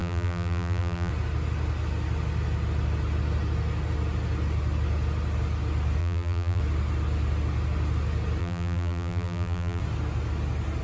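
Steady low mechanical hum with a faint even drone above it, unbroken throughout.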